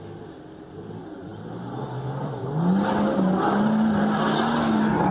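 An off-road 4x4's engine runs at low revs, then revs up about halfway through and is held high, its pitch wavering. It is under load as the vehicle tries to climb a rock step.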